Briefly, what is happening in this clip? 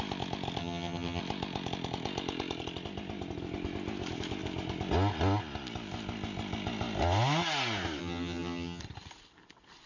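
Two-stroke chainsaw running, revved up and down in short blips several times with steadier lower-speed running in between.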